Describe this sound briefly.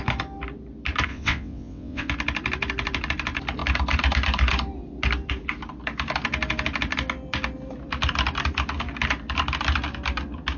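Typing on a computer keyboard.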